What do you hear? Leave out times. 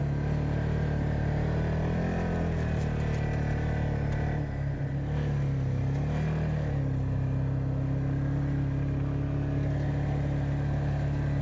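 ATV engine running under way.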